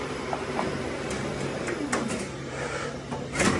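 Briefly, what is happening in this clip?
Xerox Color C70 production printer and YBF booklet maker finisher running: a steady mechanical hum with scattered clicks and clunks of paper handling.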